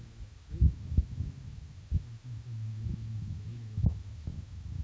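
Muffled low thumps at irregular intervals, about six of them, the loudest near the end, over a faint low hum.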